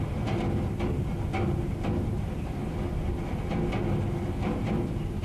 rain on the window + thunder
Rain and thunder outside, sound on the window glass. A little thunder on the background. Recorded on a cheap fifine microphone.